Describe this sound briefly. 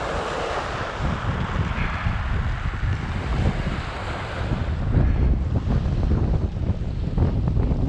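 Strong wind buffeting the microphone over small waves lapping on a gravel shore.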